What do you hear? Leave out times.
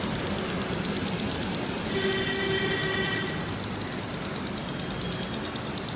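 Rooftop impact sprinklers spraying water with a fast, steady ticking and the hiss of the spray.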